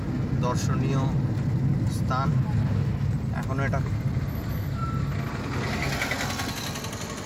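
Car running on the road, heard from inside the cabin: a steady low engine and tyre rumble, with a hiss rising for a couple of seconds in the second half.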